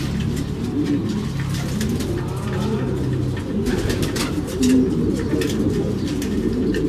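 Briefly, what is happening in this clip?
Racing pigeons cooing in their loft, many low overlapping coos running on without pause, with a few sharp knocks now and then.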